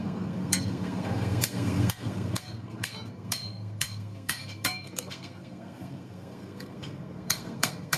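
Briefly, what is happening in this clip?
Sharp metal-on-metal taps and clinks, irregular and in clusters, as a steel king pin bush is worked into a heavy truck's front steering knuckle, some taps ringing briefly. A steady low hum runs underneath.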